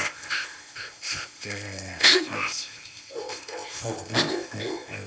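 A dog vocalising in several short bouts, low growly barks and growls, while it jumps up at its handler.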